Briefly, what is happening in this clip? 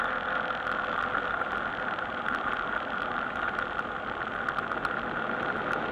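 Steady running noise of a road vehicle on the move, picked up by a camera mounted on it.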